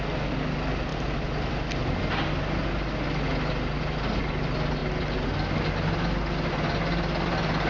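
AEC Regent III RT double-decker bus's diesel engine running at a steady, low pitch as the bus pulls slowly closer, growing a little louder near the end.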